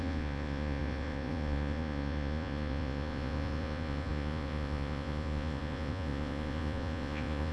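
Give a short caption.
Kubota SSV65 skid steer's diesel engine running at a steady speed while the hydraulics lift and lower the loader arms and bucket.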